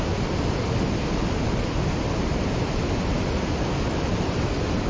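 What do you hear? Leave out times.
Steady, loud rushing of stream water spilling over a low weir close by.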